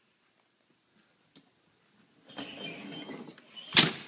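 Ambulance equipment compartment door being swung shut: about a second of squeaky scraping, then a single hard latching slam about four seconds in, the loudest sound.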